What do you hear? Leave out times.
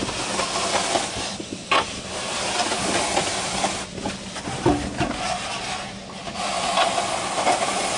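A plastic pipe used as a straightedge scraped across wet cement render, in repeated rasping strokes with short breaks between them.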